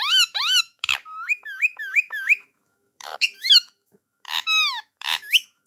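Indian ringneck parrot calling in a run of short whistled chirps, several rising in quick succession, mixed with harsher squawky notes, in three bursts with brief pauses between.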